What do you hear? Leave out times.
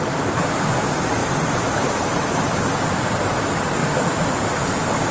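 The Hozu River flowing: a steady rush of moving water. Cicadas sing over it in a continuous high-pitched drone.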